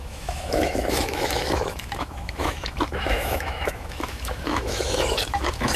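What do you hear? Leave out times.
People eating beef short rib soup: slurping broth and noodles from earthenware bowls, with spoons and chopsticks scraping and clinking against the bowls in short, irregular bursts.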